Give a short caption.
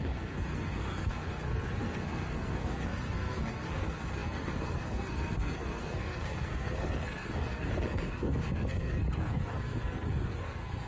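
Hero Splendor motorcycle's single-cylinder engine running steadily while being ridden, heard from the rider's seat with road and wind noise.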